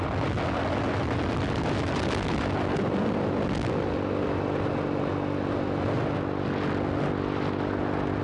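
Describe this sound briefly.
Small motorcycle engine running at a steady cruise, heard from the rider's seat with wind rushing over the microphone.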